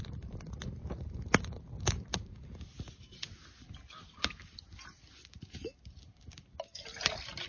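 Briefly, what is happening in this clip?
Wood campfire crackling, with sharp pops and clicks scattered throughout.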